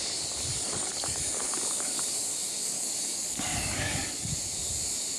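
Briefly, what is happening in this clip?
Steady high-pitched shrill of an insect chorus in sunny pine scrub, with a few faint ticks and rustles close by.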